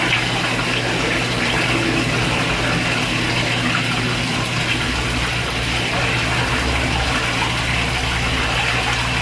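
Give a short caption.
Steady rush of moving water in a fish pond from its filtration and circulation, with a low steady hum beneath it.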